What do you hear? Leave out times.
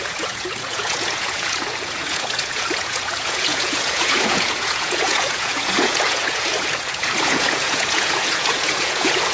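Small river waves lapping and splashing close by, an irregular wash of slaps and trickles.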